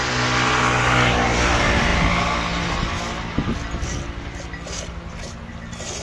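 A motor vehicle's engine passing by, swelling to its loudest about a second in and then fading away.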